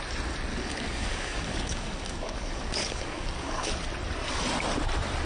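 Steady low rumble of outdoor air noise on a phone microphone. A sharp click comes about two and a half seconds in, and a stretch of rustling follows near the end as the phone brushes past dry grass stalks.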